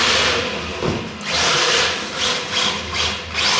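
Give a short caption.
RC drift car on an MST chassis sliding across a tiled floor.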